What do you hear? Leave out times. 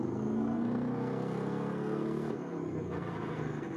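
UAZ 4x4's engine running under load in mud, the revs rising and falling several times.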